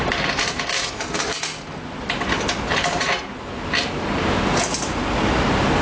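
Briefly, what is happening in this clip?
Small metal fasteners, bolts and nuts, clinking, rattling and knocking as they are handled and sorted on a table saw top, in a busy run of irregular clicks with a few short pauses.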